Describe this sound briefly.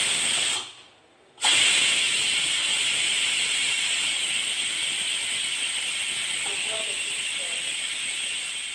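Pressure cooker venting steam in a loud, steady hiss as its whistle weight is lifted by hand to let the pressure out early. A short burst comes first.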